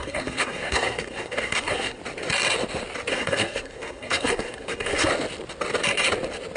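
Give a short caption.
Alpine touring skis scraping over snow on a downhill run, a quick irregular series of swishes from turn after turn.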